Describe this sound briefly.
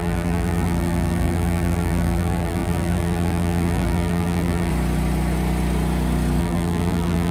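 Small gasoline engine of a Frontier portable bandsawmill running steadily.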